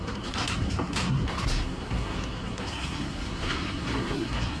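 Kitchen handling noises: several light knocks and clicks, then a hard thump about 1.5 s in, the loudest sound here. After that comes a steady run of tap water.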